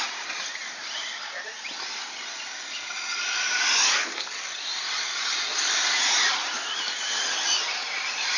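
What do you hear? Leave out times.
1/8-scale nitro RC buggies racing, their small glow engines screaming at high revs and swelling louder several times as cars pass close by.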